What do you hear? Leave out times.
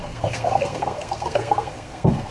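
Canoe paddle strokes: water swishing and dripping off the blade.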